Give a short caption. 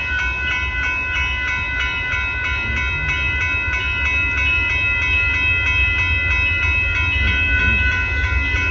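Cars hiss past on the wet road.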